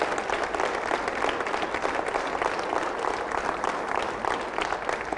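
An audience applauding: many hands clapping steadily.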